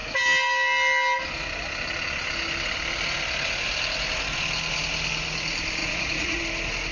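City bus horn sounds once, a steady single-note blast of about a second, over the steady running of a bus engine as the bus pulls past.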